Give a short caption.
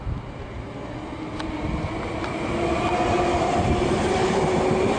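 Koleje Śląskie EN75 Stadler FLIRT electric multiple unit approaching and running past close by. Its wheels rumble on the rails and its traction drive whines in several tones that rise slightly in pitch.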